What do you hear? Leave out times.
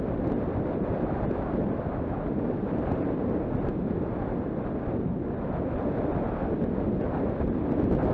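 Loud, steady wind rumble buffeting the microphone of a camera moving fast down a road.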